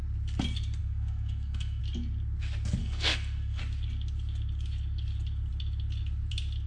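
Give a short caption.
Steady low hum in a work space.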